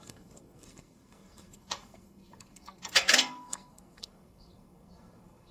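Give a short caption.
Metal hand tools clinking while the new rear brake light switch is worked in with a combination wrench: a few light clicks.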